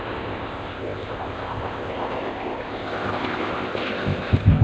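Small waves of shallow sea water washing and lapping at the shore in a steady wash, with a low steady rumble underneath and a few gusts of wind on the microphone near the end.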